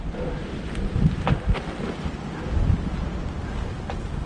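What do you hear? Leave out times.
Low wind rumble on the microphone, with a few faint scuffs and sharp clicks from a climber's body and shoes against the boulder while he mantles over its top edge.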